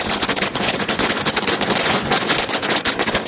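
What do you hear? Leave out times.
A ground firework fountain ('Vesuvius') spraying sparks with a dense, rapid crackle and hiss.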